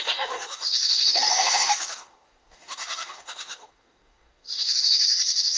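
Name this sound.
goat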